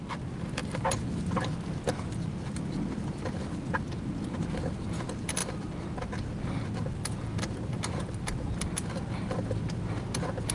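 Irregular light clicks and clinks of a ring wrench on a spark plug socket as a tight spark plug is turned out of the cylinder head a little at a time, over a low steady rumble.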